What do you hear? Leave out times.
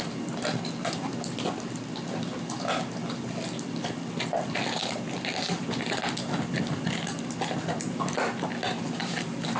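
Golden retriever chewing a raw beef rib bone.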